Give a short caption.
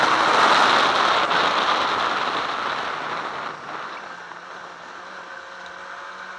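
Sport motorcycle at speed on a race track, heard through an onboard camera.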